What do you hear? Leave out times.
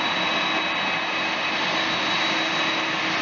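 Jet engines of a taxiing American Airlines Boeing 767 running at idle thrust.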